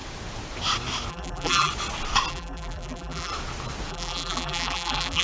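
Rustling and rubbing of fabric close to the microphone, with several brief scrapes, from the hammock and padded sleeping bag moving against the camera. There is a sharper knock near the end as the camera is handled.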